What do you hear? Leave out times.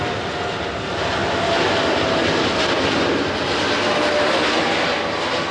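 Boeing 787 Dreamliner's twin turbofan engines at takeoff thrust during the takeoff roll, growing steadily louder as the jet accelerates down the runway toward and past the listener.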